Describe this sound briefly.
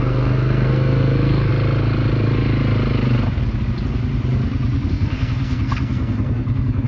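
ATV engine running steadily under way, a constant hum with a rough mechanical edge.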